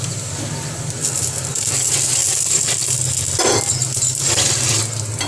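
Aloo paratha frying on a tawa, sizzling in oil as it is brushed and pressed with a metal spatula; the sizzle picks up about a second in, with a sharp metallic clink of the spatula on the pan about three seconds in.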